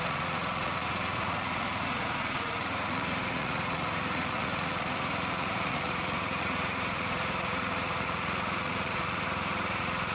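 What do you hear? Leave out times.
Engine of a burial vault handler rig running steadily.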